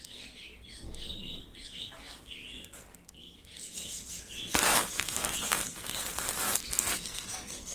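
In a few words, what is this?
squirrel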